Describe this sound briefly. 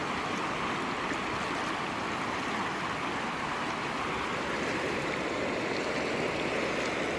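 Steady rush of a fast-flowing mountain river running over and around rocks.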